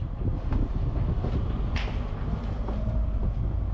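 A bicycle wheeled down a concrete stair ramp: its parts rattle and tick with small knocks, one sharper knock about two seconds in, over a steady low rumble of wind on the microphone.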